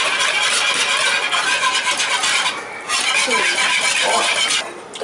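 Wire whisk scraping and swishing against the bottom of a frying pan as it whisks thick mole sauce into chicken broth, breaking up the paste. Two spells of quick strokes, with a short break about three seconds in; the whisking stops near the end.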